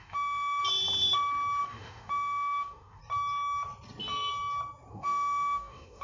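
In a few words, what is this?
warning buzzer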